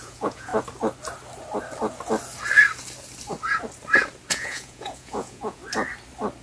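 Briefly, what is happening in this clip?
Ducks quacking faintly in a run of short calls.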